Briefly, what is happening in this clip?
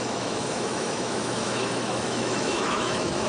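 Aircraft jet engine running steadily: an even rushing noise with a faint high whine over it.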